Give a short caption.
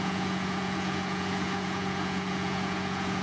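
Diesel engine of a heavy road-construction machine running steadily at a constant speed.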